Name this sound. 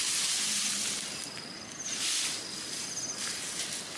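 footsteps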